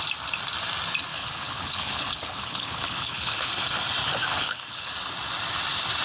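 Batter sizzling and crackling in hot oil in a wok as more batter is poured in and stirred. The sizzle drops off suddenly about four and a half seconds in, then builds back up.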